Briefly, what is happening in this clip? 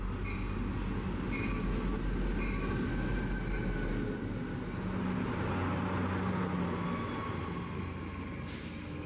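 Diesel-hauled passenger train passing a station platform.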